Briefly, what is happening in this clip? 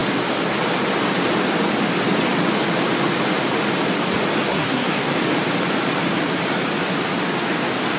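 Steady, even wash of ocean surf breaking along a beach.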